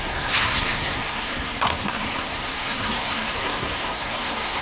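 Soaked rice tipped and scraped from a steel bowl into a hot kadai of chicken curry, over a steady sizzling hiss from the pan. A single sharp knock sounds about two seconds in.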